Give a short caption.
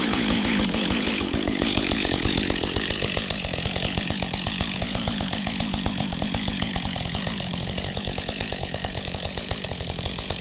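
Husqvarna 555 two-stroke chainsaw starting suddenly and running.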